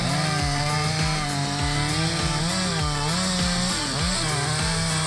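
Stihl 046 AV two-stroke chainsaw, about 76.5 cc, running at full throttle while cutting into a large tree trunk. Its steady pitch sags and recovers a couple of times in the middle as the chain loads up in the wood.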